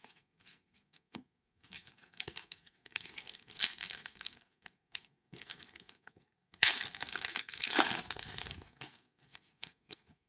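A hockey card pack's wrapper being torn open and crinkled by hand, in two bouts of crinkling, about two seconds in and again about seven seconds in, with light clicks of card handling between.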